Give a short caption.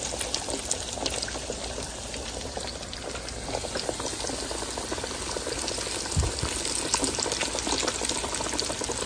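Breaded chicken frying in the hot oil of a two-basket electric deep fryer: a steady bubbling sizzle full of small crackles.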